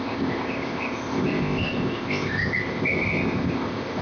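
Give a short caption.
Songbirds chirping and whistling.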